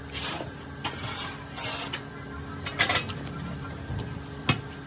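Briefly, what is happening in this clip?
Scattered metal clanks and knocks as steel sand-casting moulding flasks are handled and set down, with soft pats of a cloth bag dusting parting powder over a pattern. A steady low hum runs underneath.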